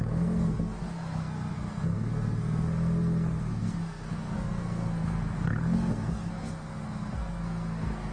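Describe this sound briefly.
Volkswagen Mk6 Golf GTI's turbocharged four-cylinder engine running, its revs rising and falling several times.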